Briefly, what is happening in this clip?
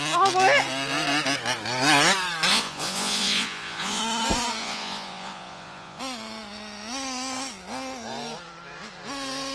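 HPI Baja 5B RC buggy's reed-cased two-stroke petrol engine revving up and down as it is driven, its pitch rising and falling with the throttle.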